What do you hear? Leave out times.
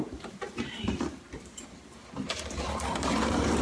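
Scissors cutting through the packing tape on a cardboard box.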